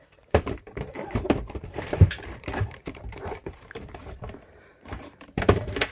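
Handling noise: irregular knocks, rubs and light plastic clatter as a hand-held phone is moved about and a plastic Beyblade stadium is handled. The loudest knocks come a little past one and a half seconds in and near the end.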